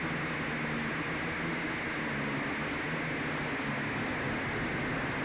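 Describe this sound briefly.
Quadcopter's electric motors and propellers buzzing loud and close, heard from a camera mounted on the craft, with a hum that drifts in pitch as the throttle changes and a rush of air noise over it.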